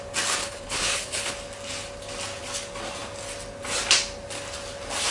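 Tissue paper wrapped around a bouquet rustling and crinkling as hands tie it with yarn and set it down, a string of short rustles, the loudest a little after the middle. A faint steady hum runs underneath.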